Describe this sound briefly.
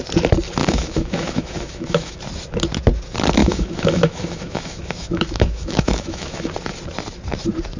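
Hands squeezing and crumbling chunks of compressed baking soda: a dense, continuous run of soft crunches and crackles.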